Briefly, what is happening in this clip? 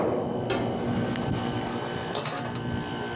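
Steady mechanical hum from the air-conditioning condensing equipment, with repeated sharp metallic knocks, clatters and scrapes as the condenser's sheet-metal service panel is worked loose and lifted off.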